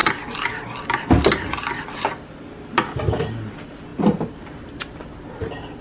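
Metal spoon stirring a creamy salad dressing in a ceramic bowl, clinking against the bowl in a few irregular taps.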